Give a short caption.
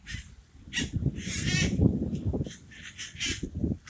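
A flock of wild parakeets screeching from the treetops, in short harsh calls.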